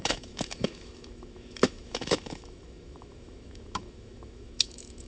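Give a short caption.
Scattered light clicks and crunches of ice as a hand touches and snaps icicles hanging from the ice-coated lid of a plastic garbage bin.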